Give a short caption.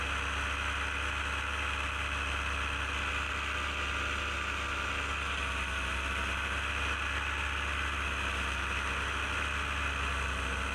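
Paramotor engine and propeller running steadily in flight, the pitch wavering slightly a few times as the throttle shifts.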